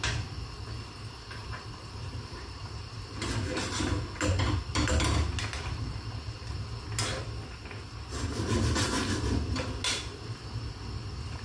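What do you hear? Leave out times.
Metal spoon scraping and clinking against a nonstick frying pan as spareribs are stirred through thick gravy, in scattered bursts with a few sharp taps.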